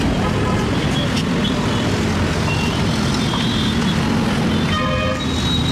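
Road traffic: vehicle engines running close by in a steady drone, with a horn honking for about half a second around four and a half seconds in.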